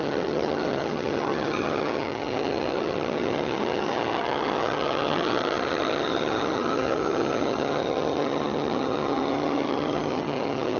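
Steady din of a busy exhibition hall. A faint whine rises near the middle and falls away later, and a low steady hum runs through the second half.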